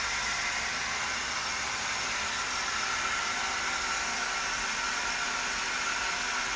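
Mazak CNC lathe starting its drilling cycle: coolant spray comes on suddenly with a steady hiss while the spindle spins the chuck with a steady whine.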